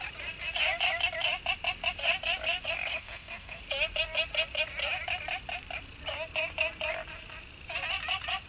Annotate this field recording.
Ecological pool, Frog chirping, Insect sounds, walking In Bed and Breakfasts